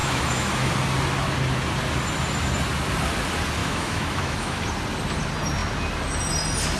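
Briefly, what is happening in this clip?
Steady motor-vehicle noise with a low engine hum.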